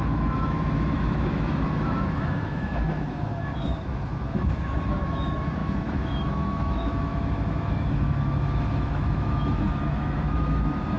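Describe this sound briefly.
Moka 14 diesel railcar running and accelerating, heard from inside: a steady low engine hum under a whine that rises slowly in pitch as it gathers speed.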